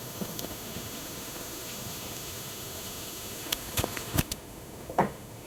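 Burning plastic fidget cube: its flames hiss and crackle steadily, with several sharp pops and clicks in the second half.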